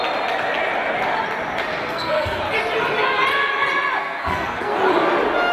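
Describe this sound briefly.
Indoor handball play: the ball bouncing on the wooden court, short shoe squeaks, and players' and spectators' voices echoing in a large hall.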